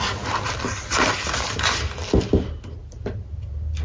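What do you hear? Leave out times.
Pages of a large hardcover textbook being turned, paper swishing and rustling again and again, with a few sharp knocks as the books are handled and set down on a desk.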